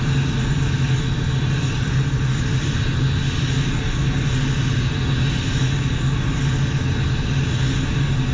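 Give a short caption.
Compressed-air paint spray gun hissing steadily as it sprays base-coat colour.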